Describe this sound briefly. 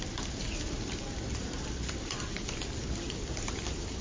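Snow sounds: a steady soft hiss with many scattered light crackles and ticks, even throughout.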